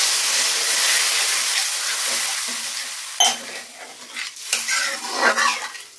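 Hot oil-and-onion masala in a pan sizzles as warm water is added, the hiss fading over about three seconds. About halfway through, a spoon clanks against the pan, followed by stirring scrapes and knocks.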